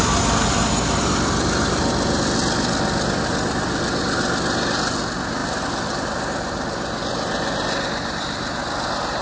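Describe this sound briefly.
Freight train rolling past, its wheels running on the rails.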